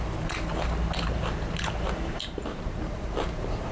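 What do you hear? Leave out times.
A person chewing and biting into crispy deep-fried rohu fish and rice, with irregular crisp crunches and clicks.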